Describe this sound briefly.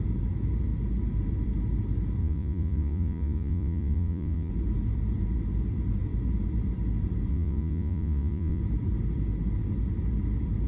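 Cabin noise inside a Boeing 737-800 descending toward landing: the steady roar of its CFM56-7B turbofan engines and the airflow past the fuselage, heaviest in the low end, with a faint steady whine over it.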